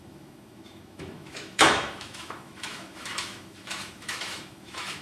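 A door shuts with a sharp knock about two seconds in, followed by a run of lighter knocks and clatter from things being handled.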